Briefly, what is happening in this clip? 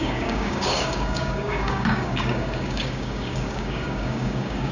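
Fingers mixing rice and fish curry on a stainless-steel plate: soft wet squishing with scattered sharp clicks and taps of fingers and bangles against the steel, a few of them louder.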